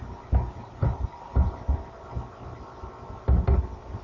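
Irregular soft thumps with clicks, about six of them, from someone working a computer's keyboard and mouse at a desk while navigating code. The loudest is a quick pair about three and a half seconds in. A faint steady hum runs underneath.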